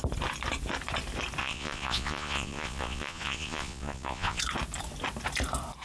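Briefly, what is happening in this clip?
Close-miked chewing of spicy soupy noodles, a steady stream of wet clicks and smacks.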